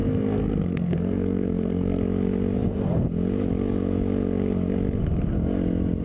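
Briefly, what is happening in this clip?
Dirt bike engine running under load on a rough trail, its revs rising and falling again and again with the throttle.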